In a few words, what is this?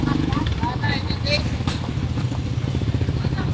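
motorcycle engine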